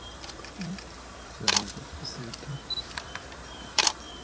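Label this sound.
camera shutter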